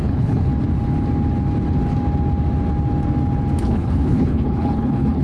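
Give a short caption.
Cabin noise of an Airbus A350-900 taxiing: its Rolls-Royce Trent XWB engines run at low taxi power as a steady rumble, with a steady whine held through it.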